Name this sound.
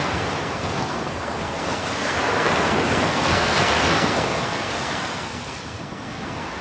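ocean waves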